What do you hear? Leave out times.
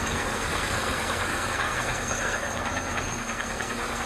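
Hitachi Zaxis 650 LC excavator's diesel engine running steadily under load as it digs and swings its bucket. There are a few sharp knocks.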